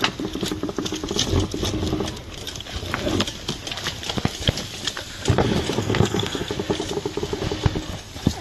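Light clatter of cooking at a wood fire: a metal spoon knocking and scraping in a metal cooking pot as it is stirred, lifted off the fire and set down, in scattered short clicks and knocks.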